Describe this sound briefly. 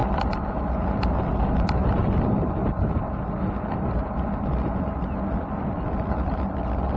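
Steady rush of wind buffeting an action camera's microphone, mixed with road noise from travelling along a tarmac road at speed.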